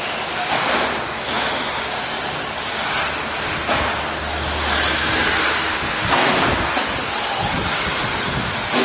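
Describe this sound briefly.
RC cars, among them a Traxxas Slash short-course truck, running on an indoor dirt track: a steady noise of motors and tyres on the dirt, with a few knocks.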